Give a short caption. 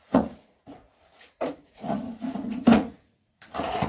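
Hands kneading a large mass of bread dough in a metal basin: irregular squelching and slapping as the dough is folded and pressed, with a few heavier thumps.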